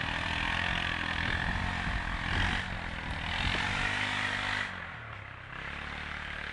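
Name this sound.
ATV engine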